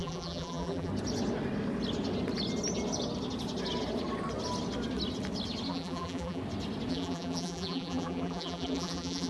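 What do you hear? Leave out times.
Birds chirping, short high calls scattered throughout, over a steady low background rumble.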